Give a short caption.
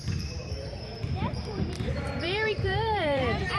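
Indoor basketball game: a ball bouncing on the hardwood court, sneakers squeaking in quick high chirps, and players' voices, all echoing in the gym.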